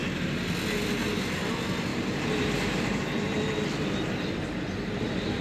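Steady road and engine noise of a moving vehicle heard from inside, with a faint wavering whine.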